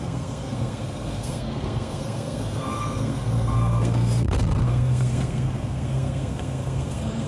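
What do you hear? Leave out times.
Heavy truck's diesel engine running at low speed, with a reversing alarm beeping in short runs of three or four beeps.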